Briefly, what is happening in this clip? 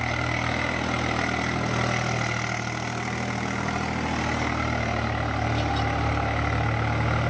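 Swaraj tractor's diesel engine running steadily while pulling a tine cultivator through the soil.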